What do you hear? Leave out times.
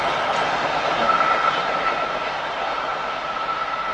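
A freight train of log-laden stake wagons running past at speed.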